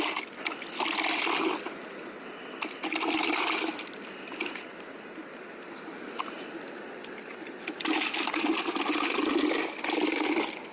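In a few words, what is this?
fish splashing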